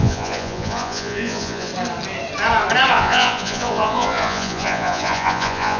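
People talking while walking along a paved street, their voices rising about two seconds in, over a run of sharp clicking footsteps.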